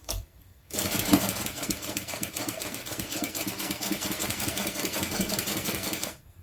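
Sewing machine stitching through layered fabric: a fast, even run of needle strokes that starts about a second in and stops about a second before the end, after a couple of light clicks.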